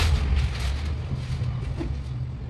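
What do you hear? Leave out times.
Newspaper sheets rustling and crackling as they are handled.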